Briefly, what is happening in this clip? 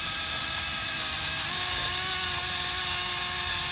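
Small electric motor and gears of a toy RC tractor whining steadily as it pulls a loaded trailer, the pitch stepping down and back up a few times as the motor speed changes.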